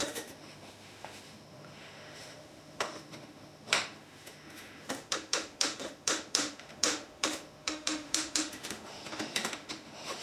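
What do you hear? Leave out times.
Water pump pliers clicking against a brass stop tap's compression nut as it is tightened onto MDPE pipe a bit at a time: runs of quick metallic clicks with short pauses between.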